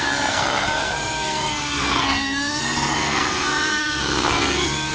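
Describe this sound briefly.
Radio-controlled model helicopter in flight: its motor and rotors whine steadily.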